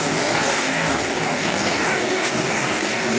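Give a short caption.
Monster truck engines running loudly and steadily across the arena.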